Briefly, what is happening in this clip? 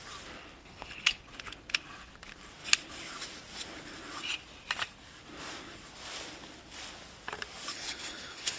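Sharp clicks at irregular intervals as .68 calibre balls are pushed one at a time into the magazine of an Umarex HDX68 pump-action shotgun, over a low rustle of handling.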